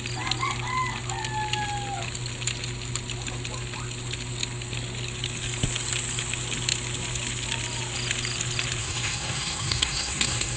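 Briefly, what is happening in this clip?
Night ambience: crickets chirping in rapid pulses over a steady high insect hiss.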